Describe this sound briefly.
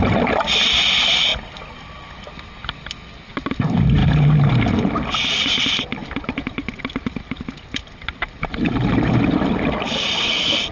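Scuba diver breathing through a regulator underwater. Each breath is a short hiss on the inhale.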